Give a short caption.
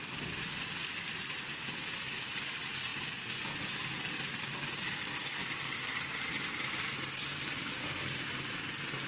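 Automatic drinking-straw counting and wrapping machines running.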